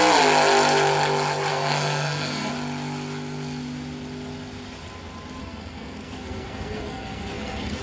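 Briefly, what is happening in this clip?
Injected Fiat altered drag car's engine: a loud, rough rumble at the starting line.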